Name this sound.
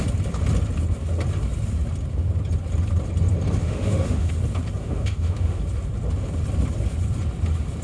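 car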